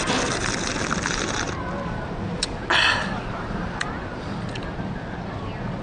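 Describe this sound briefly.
Cocktail over ice being sipped through a plastic straw.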